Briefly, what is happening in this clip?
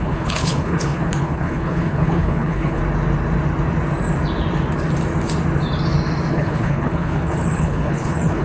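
A knife cuts through a rolled puff-pastry log on a plastic cutting board.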